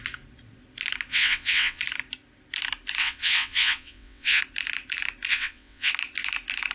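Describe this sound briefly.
Fast typing on a QK80 tenkeyless mechanical keyboard built with stock OWLabs London Fog switches and OWLabs stabilizers, an aluminium plate, plate foam and a PE sheet, and GMK Dandy keycaps.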